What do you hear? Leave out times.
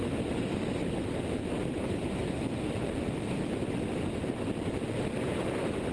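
Steady in-flight noise of an Airborne XT Tundra weight-shift ultralight trike: its pusher engine and propeller running at an even cruise setting under a constant rush of wind.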